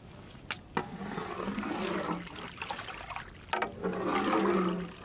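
A long metal ladle stirring thin soup in a large metal cooking pot, the liquid sloshing and swishing in two spells. There are sharp knocks of the ladle on the pot: two close together about a second in, and one nearer the end.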